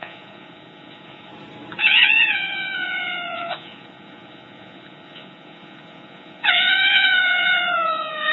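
Black-and-white domestic cat giving two long, drawn-out meows, the first about two seconds in and the second starting near the end, each sliding slowly down in pitch.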